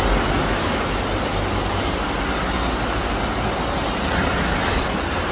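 Steady outdoor background noise: an even low rumble with hiss and no distinct events.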